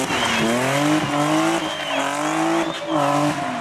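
A competition car's engine at high revs, its pitch climbing and dropping about once a second, with a high wavering tyre squeal over it.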